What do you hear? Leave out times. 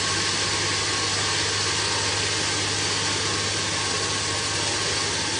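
Home-built log bandsaw sawmill running as its blade rips lengthwise through a large log: a steady, unbroken machine noise with a low hum under it.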